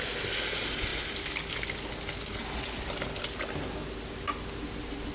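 Hot chicken-and-rice broth poured from a stainless steel stockpot into a casserole pot: a soft rush of pouring liquid at first, then scattered light clicks and splatters as the last of it slides out, with one sharper click near the end.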